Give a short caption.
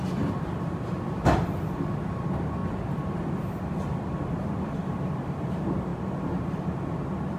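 Meitetsu 3500 series electric train running slowly, heard from inside the car: a steady low rumble with a faint steady high tone.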